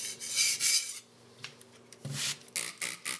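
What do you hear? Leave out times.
A white-steel cleaver blade being rubbed back and forth on a coarse 320-grit Nubatama Bamboo Japanese waterstone: a gritty, hissing scrape in rapid, even strokes.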